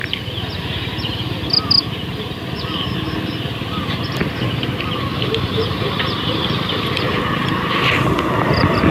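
Outdoor ambience: a steady low rumble with faint scattered clicks and a few short high chirps.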